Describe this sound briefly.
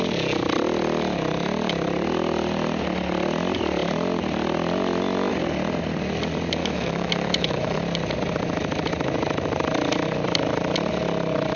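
Honda CRF250R single-cylinder four-stroke dirt bike engine riding along, its pitch rising and falling as the throttle opens and closes. A few sharp knocks and rattles come through.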